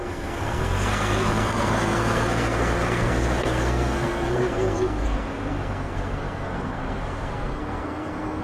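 A car driving past on the street: its engine and tyre noise swells about half a second in and fades a few seconds later. There is one sharp click about three and a half seconds in, over a steady hum.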